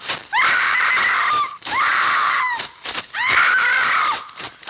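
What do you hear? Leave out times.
A person screaming over and over.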